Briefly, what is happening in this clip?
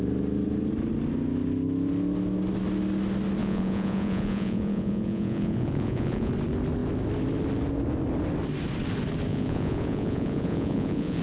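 Yamaha sport bike's engine running at road speed, heard from the rider's seat with wind hiss. The engine note sinks slowly.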